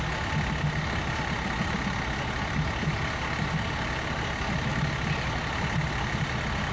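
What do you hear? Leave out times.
Heavy fire-truck diesel engines running as the apparatus rolls slowly past, a steady rough rumble.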